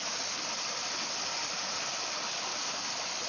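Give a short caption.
Water cascading over the tiered ledges of a natural-stone garden waterfall into its pool.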